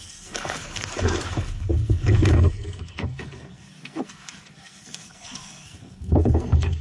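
Bumps and knocks on a fishing kayak's hull, with rustling and clicking of clothing and fishing gear, as an angler stands and shifts his weight while casting and reeling. The knocks come in two clusters, the first about a second in and the second about six and a half seconds in, with quieter handling sounds between.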